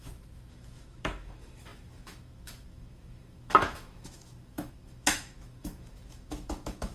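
Scattered knocks, taps and light rustles as a chalkboard sign and craft supplies are handled on a tabletop, the two loudest knocks about three and a half and five seconds in.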